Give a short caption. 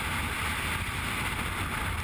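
Loud, steady rush of freefall wind blasting across a skydiving camera's microphone.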